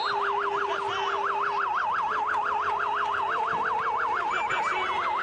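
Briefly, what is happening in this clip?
Police car siren sounding a fast yelp, its pitch rising and falling rapidly without a break.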